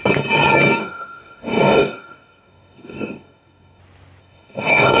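Steel anvil-shaped object being tipped and shifted by hand on a concrete floor: several separate clinks and scrapes, each with a brief metallic ring, the loudest near the end.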